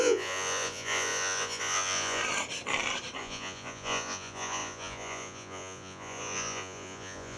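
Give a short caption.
A man's voice making wordless puppet noises.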